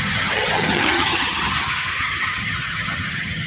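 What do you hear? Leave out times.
Traffic on a flooded, rain-soaked street: a steady hiss of wet tyres and water, with low engine rumble.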